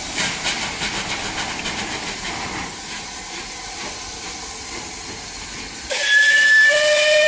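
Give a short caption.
Whistle of the Southern Railway Merchant Navy Class steam locomotive 35018.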